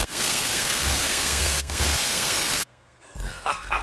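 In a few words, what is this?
static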